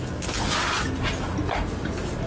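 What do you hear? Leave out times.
Handling of a trading card and plastic card holders.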